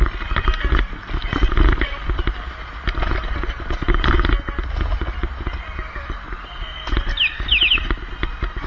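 Kick scooter rolling fast over a concrete sidewalk: the wheels and deck clatter and knock irregularly over cracks and joints, over a steady low rumble of wind on the helmet camera. A few short high chirps come about seven seconds in.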